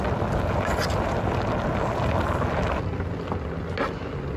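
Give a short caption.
Wood fire crackling under a clay cooking pot: a steady crackling hiss with a few sharp clicks and knocks.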